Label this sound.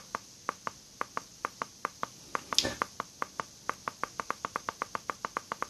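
remote control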